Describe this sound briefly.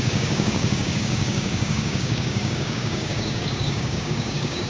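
Steady rushing outdoor noise.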